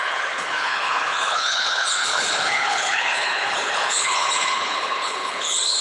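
Young spectators and players shouting and cheering without a break during a volleyball rally in a reverberant sports hall, with thumps of the ball being played.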